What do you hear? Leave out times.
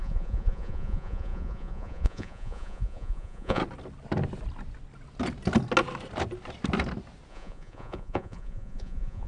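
Kayak moving on the water.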